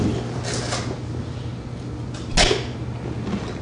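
A single sharp crack about two and a half seconds in, against faint room tone.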